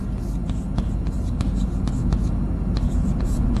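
Chalk writing on a blackboard: a run of quick taps and short scratchy strokes as characters are written.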